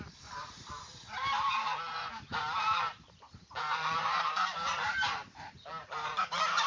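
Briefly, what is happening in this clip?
A flock of geese, brown Chinese geese among them, honking.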